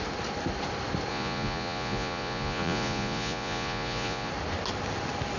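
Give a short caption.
Snooker balls on a match table.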